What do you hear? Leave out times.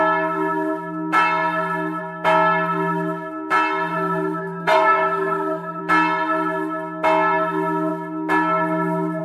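Church bells swinging and ringing.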